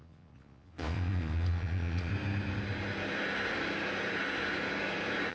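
Electric hand mixer switched on about a second in, then running steadily as its twin wire beaters whip egg whites and sugar in a glass bowl into meringue.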